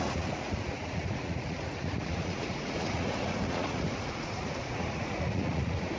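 Sea waves washing and breaking against shoreline boulders in a steady, even rush, with wind rumbling on the microphone.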